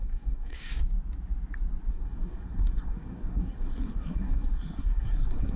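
Fixed-spool fishing reel being wound in against a hooked tench, its gears clicking and creaking, under a steady low rumble. A short hissing burst comes about half a second in.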